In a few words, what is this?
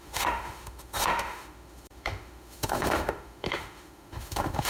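knife chopping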